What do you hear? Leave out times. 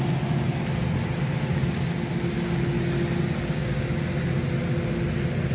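Steady low engine hum, unchanging throughout.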